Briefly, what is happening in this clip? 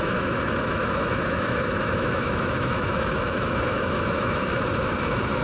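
A gas torch's flame: a sharp click.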